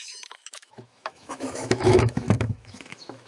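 A cordless power tool whines steadily and stops under half a second in. Then comes a run of wooden knocks, bumps and rubbing as a solid wooden table frame is handled and carried, loudest in the middle, with lighter clicks and taps near the end.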